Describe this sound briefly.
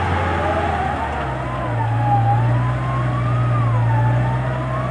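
Nissan Terrano 4x4's engine labouring as it crawls over rough ground, revs rising and falling several times. Over it a higher wavering tone slides slowly up and down.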